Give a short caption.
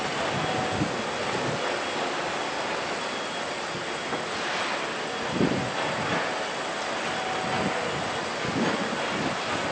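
Steady background hum and hiss, with a few faint soft knocks of a kitchen knife slicing through boiled pork onto a wooden cutting board.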